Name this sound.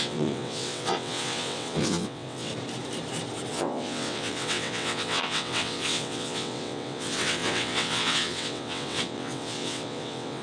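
knife cutting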